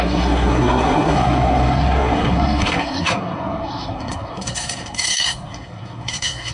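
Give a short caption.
Light metallic clinks and taps of steel wire rod being handled and slotted into a homemade angle-iron stirrup bender.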